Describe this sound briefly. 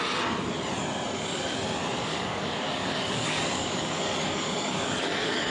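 Handheld propane torch burning with a steady hiss as its flame heats a tin can lid to flow solder around a tube joint.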